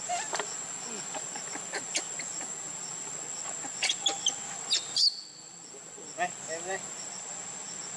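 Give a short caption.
Steady high-pitched insect drone, with a few short sharp chirps or clicks over it.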